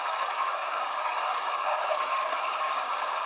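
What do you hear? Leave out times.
Shallow mountain stream running steadily over stones.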